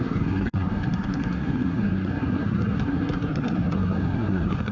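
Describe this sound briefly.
Single-cylinder diesel engine of a Kubota RT120 walking-tractor power tiller, running steadily under load as it pulls a trailer loaded with rice sacks.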